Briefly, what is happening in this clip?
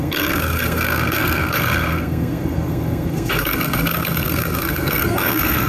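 Small 12 V DC motor of a 2012 Land Cruiser transfer case actuator running in bursts as it is wired straight to a battery.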